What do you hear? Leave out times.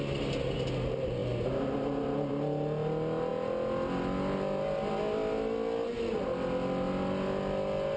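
Race car engine heard from inside the cockpit on a flying lap.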